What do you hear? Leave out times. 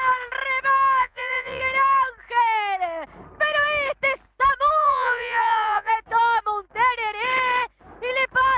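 A female radio football commentator's drawn-out goal cry.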